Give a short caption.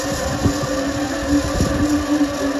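Zipline trolley pulleys running along the steel cable.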